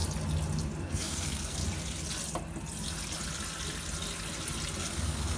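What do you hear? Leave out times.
Tap water running steadily into a stainless steel sink, splashing onto a plastic cup by the drain and over a child's hand held in the stream.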